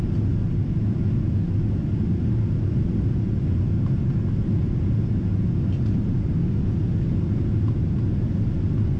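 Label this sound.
airliner cabin noise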